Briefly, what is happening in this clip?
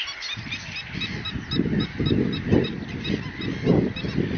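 Wetland waterfowl calling, heavy honking calls over a low rumble, mixed with a busy chorus of high bird chirps and trills.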